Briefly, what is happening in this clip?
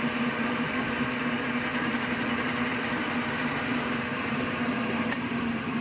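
Cylinder boring machine boring out the cylinder opening of an aluminium motorcycle crankcase: its motor runs with a steady hum while the cutter works.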